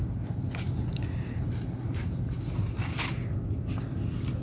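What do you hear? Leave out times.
Paper being handled and folded on a journal page: scattered soft rustles and light taps, over a low steady hum.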